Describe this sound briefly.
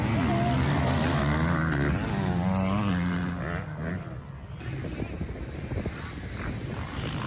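Motocross bike engines revving on the track, their pitch climbing and dropping with throttle and gear changes.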